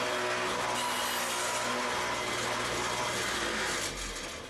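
Table saw fitted with an 8-inch wobble blade, switched on with a sudden start and running loudly with a steady motor hum while a test groove is cut in a scrap board to set the finger-hold depth; near the end it fades as the blade winds down.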